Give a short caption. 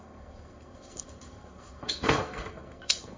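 Things handled at a dining table.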